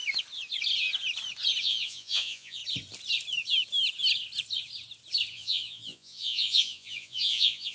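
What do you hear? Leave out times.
A flock of chicks peeping nonstop, many high calls overlapping, with clucking now and then. Footsteps and short knocks sound through it.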